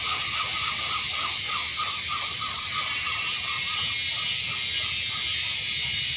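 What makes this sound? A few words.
insects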